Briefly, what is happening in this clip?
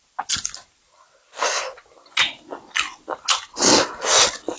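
A person chewing and biting food close to a clip-on microphone, in short irregular mouth smacks and chews with brief pauses between mouthfuls.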